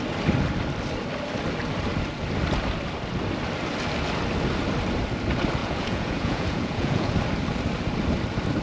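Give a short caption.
Wind buffeting the microphone and sea water moving around a small fishing boat: a steady rushing noise.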